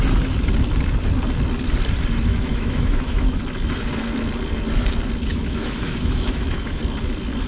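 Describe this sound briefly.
Mountain bike in motion.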